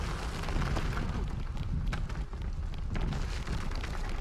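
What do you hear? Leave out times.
Electric scooter ridden fast over rough off-road ground: heavy wind buffeting on the camera microphone over a steady low rumble, with constant crackling and rattling from the tyres and frame.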